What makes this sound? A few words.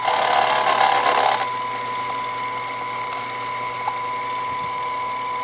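milling machine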